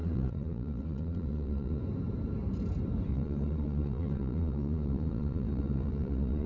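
Steady low rumble of a jet airliner's engines heard from inside the cabin, with a faint steady whine above it.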